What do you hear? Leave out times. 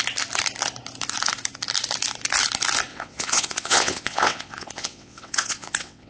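Foil trading-card pack wrapper being torn open and crinkled in the hands.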